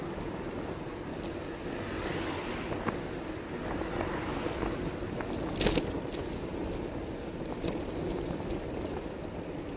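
Wind buffeting a handlebar-mounted camera's microphone on a moving road bike, over steady road rumble from the ride. A single sharp knock comes about six seconds in, and the sound cuts off abruptly at the very end.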